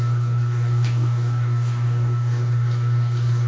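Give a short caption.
A loud, steady low hum, with quiet chewing and mouth sounds of a man eating kinilaw and rice by hand.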